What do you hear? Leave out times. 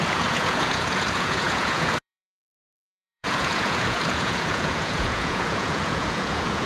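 Steady rush of flowing water, broken by three short drops to silence.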